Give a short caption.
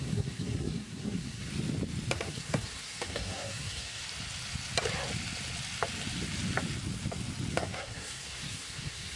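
Beef and vegetables sizzling in a frying pan on a portable gas stove, stirred with a spatula that scrapes and clicks against the pan.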